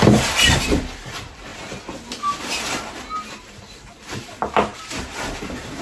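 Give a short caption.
Polystyrene foam packing and cardboard being pulled out of a box.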